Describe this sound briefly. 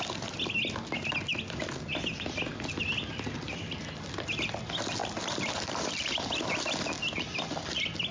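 A flock of young broiler chicks peeping continuously, many short high chirps overlapping one another, with scattered short clicks of beaks pecking grain feed from a plastic feeder tray.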